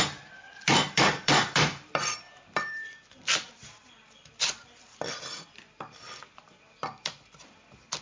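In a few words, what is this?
cleaver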